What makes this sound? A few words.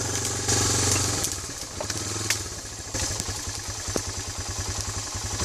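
ATV engine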